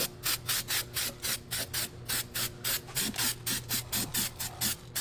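Aerosol can of copper weld-through primer spraying onto a car's underbody in rapid short hissing bursts, about four or five a second, over a steady low hum.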